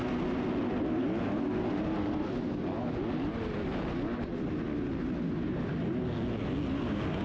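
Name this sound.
motocross bike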